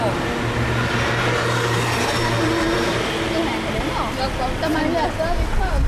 Kids talking. Recorded during the workshop Urban/Sound/Interfaces
Aarhus, Denmark, 24 September 2010